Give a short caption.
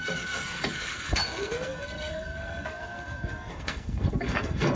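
Machinery of a 1929 Differential Steel Co. electric crane car at work.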